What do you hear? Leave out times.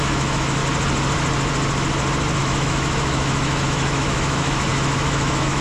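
Helicopter in flight: loud, steady rotor and engine noise, a strong low hum over an even rushing hiss that does not change.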